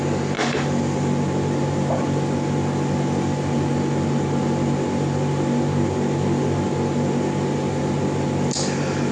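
Steady low appliance hum in a small room. About half a second in there is a sharp knock of a drinking glass being set down on a table, and near the end a brief soft hiss.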